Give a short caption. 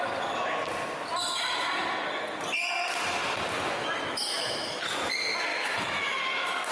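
Badminton play in a large echoing hall: rackets striking the shuttlecock and players' feet on the wooden court floor, in short sharp hits at uneven intervals, with voices in the background.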